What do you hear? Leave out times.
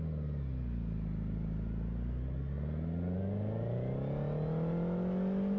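Suzuki Hayabusa's inline-four engine idling steadily.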